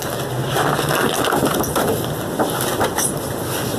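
Stiff glossy calendar pages rustling and crackling as a page is turned and handled, loudest about a second in.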